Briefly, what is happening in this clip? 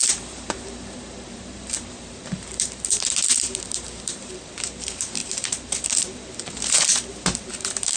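Nike Air Bakin basketball sneakers shuffling, stepping and turning on a wooden floor: scattered short scuffs, squeaks and creaks of the soles and uppers, some in quick clusters. A faint steady hum lies underneath.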